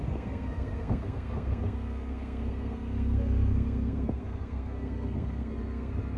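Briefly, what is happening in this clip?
Power targa roof mechanism of a 2019 Porsche 911 Targa 4 GTS running through its opening cycle.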